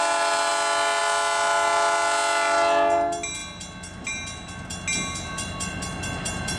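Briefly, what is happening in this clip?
Air horn of an EMD GP30 diesel locomotive: a short blast.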